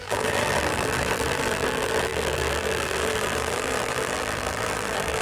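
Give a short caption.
An electric power tool, such as an angle grinder, spins up with a rising whine.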